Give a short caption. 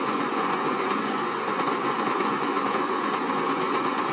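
Truck engine running to drive a Palfinger knuckle boom crane's hydraulics.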